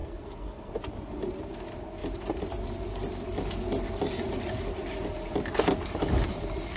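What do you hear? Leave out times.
Vehicle driving slowly over a rough dirt road, heard from inside the cabin: a low, steady engine hum with frequent clicks, jingling and rattles as it goes over bumps.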